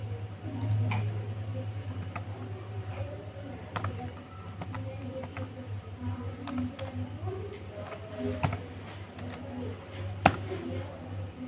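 Laptop keyboard keys pressed one at a time while typing numbers: scattered, uneven keystroke clicks, with one sharper click about ten and a half seconds in. A steady low hum runs underneath.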